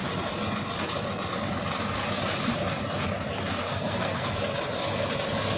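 Steady mechanical hum and noise with a faint constant tone, plus a few small handling clicks and one short knock about two and a half seconds in.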